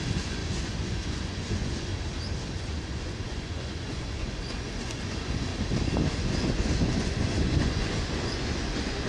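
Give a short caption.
Loaded freight cars of a manifest train, tank cars and covered hoppers, rolling past close by, their steel wheels clacking on the rails over a steady rumble.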